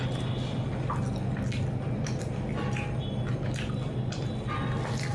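Wet chewing and small clicking mouth sounds of a person eating chicken curry and rice by hand, with soft squishing as the fingers mix rice on the plate, over a steady low hum.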